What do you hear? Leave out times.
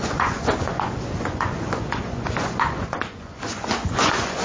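Ping pong rally on a metal-topped table: a string of sharp, irregularly spaced ball clicks off paddles and table, each with a short ring.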